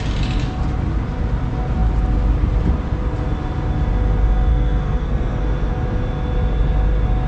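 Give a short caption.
Outdoor city ambience during a walk in snowfall.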